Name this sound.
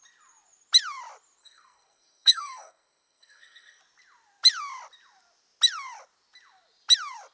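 animal call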